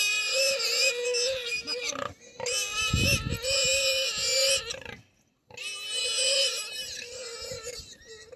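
Warthog squealing in distress as African wild dogs pull it down and feed on it. The squeals are long, high and wavering, with short breaks about two and five seconds in, and grow weaker near the end.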